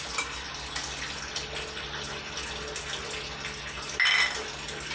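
Steel spoon scraping and tapping in a small steel pot as crushed garlic is added to oil, with one loud metallic clink about four seconds in, over a steady low hum.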